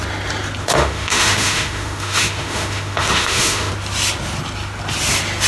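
A hand squeezing and mixing crumbly pastry dough of flour, margarine and water in a bowl: soft rustling and crumbling, broken by a few sharp knocks, the loudest about half a second in.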